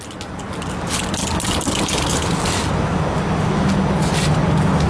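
Outdoor street ambience fading in from silence: a steady low hum under irregular crackling, gritty noises, thickest in the first few seconds.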